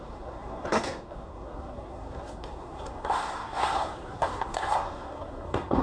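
Wooden jig pieces being handled and set down on a wooden workbench: a sharp knock about half a second in, a stretch of scraping and clatter in the middle, and two quick sharp clacks near the end.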